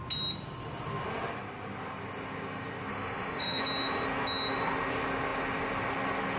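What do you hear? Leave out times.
Zebra induction cooktop's touch control panel beeping as its buttons are pressed to switch it on and set the power.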